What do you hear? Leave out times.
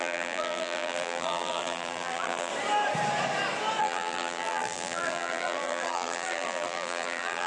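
Indistinct talk from spectators echoing in a gymnasium during a wrestling bout.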